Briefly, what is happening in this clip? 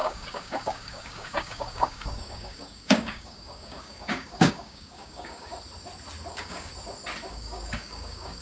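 Hens clucking as they feed on scattered grain, with a few short rising-and-falling calls. A steady high insect trill sounds behind them.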